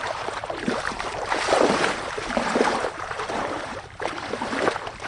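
Splashing and sloshing in shallow muddy water, in uneven swells, loudest around one and a half seconds in and again near the end.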